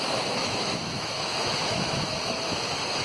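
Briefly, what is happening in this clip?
Steady rushing of a tall waterfall pouring down a rock face onto boulders.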